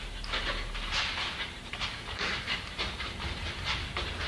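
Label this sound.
shadowboxing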